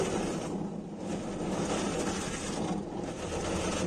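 Automatic car wash heard from inside the car: rotating brushes scrubbing and water spraying over the body and rear window make a loud, steady rushing that swells and eases a few times, over the hum of the wash machinery.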